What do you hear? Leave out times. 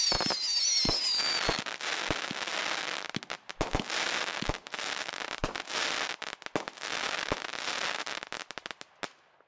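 Brothers 'Saturday Night Special' 36-shot 500-gram firework cake firing in quick succession: sharp reports and dense crackling.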